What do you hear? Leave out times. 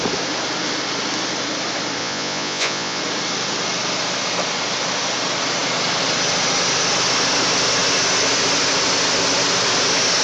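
Old Chevy truck's engine running steadily, with a loud hiss over a low, even hum.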